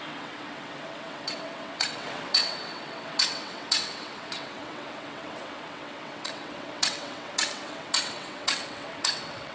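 Hand hammer striking metal in two runs of about six sharp, ringing blows each, a little under two a second, with a pause of about two seconds between.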